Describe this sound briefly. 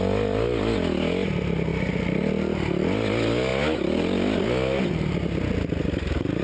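Dirt bike engine being ridden, its pitch climbing and falling back again and again as the throttle opens and closes, heard close up from the rider's own camera.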